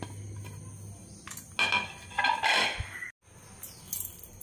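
A china plate clinking and scraping against a small steel bowl as grated coconut is pushed off it into the bowl, with a few sharp clinks and a low knock between about two and three seconds in.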